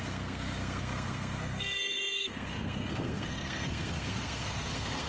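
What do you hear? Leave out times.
Auto-rickshaw engine running steadily.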